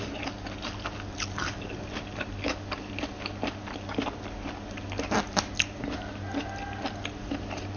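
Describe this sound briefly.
Close-miked chewing and biting of crunchy raw food, fresh vegetables and papaya salad, with sharp crunches coming irregularly.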